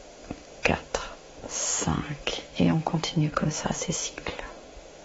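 A woman's soft, near-whispered voice counting out a slow breath, pacing the exhale of a cardiac-coherence breathing exercise, with a few faint mouth or breath clicks before it.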